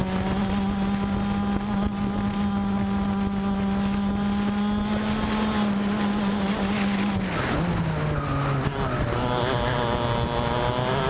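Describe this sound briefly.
Racing kart's two-stroke engine heard onboard at full throttle.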